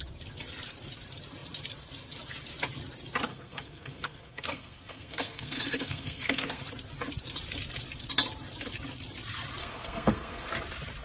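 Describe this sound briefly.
Water spraying from a garden hose nozzle and splashing onto cookware being rinsed, with occasional knocks as the pots and boards are handled.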